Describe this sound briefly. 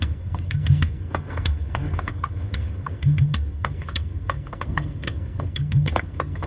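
A small knife scraping and cutting the peel off green cooking bananas: a steady stream of small, irregular clicks and scrapes, over a low, intermittent rumble.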